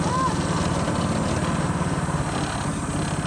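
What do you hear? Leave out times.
Small go-kart engine running steadily as the kart drives along the track.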